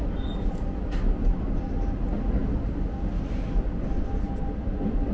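Moka Railway diesel railcar running along the line, heard from inside the cabin: a steady rumble of the diesel engine and the wheels on the rails.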